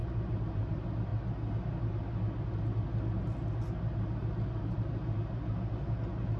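A steady low hum, with a few faint crunches of KitKat wafer being bitten and chewed.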